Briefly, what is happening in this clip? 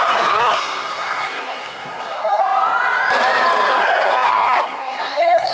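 Live basketball game sound in a gym: the ball bouncing on the hardwood court, sneakers squeaking in high chirps and glides, and voices from the crowd and bench.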